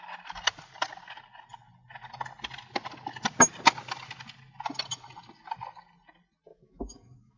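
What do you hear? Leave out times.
Handling noise from assembly work: irregular clicks, taps and clinks of small tools and metal parts against a clear plastic bottle, with stretches of softer rubbing and scraping between them.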